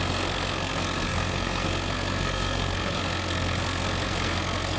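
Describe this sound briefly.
Ford F-450 Super Duty's 7.3-litre Power Stroke turbo-diesel V8 idling steadily.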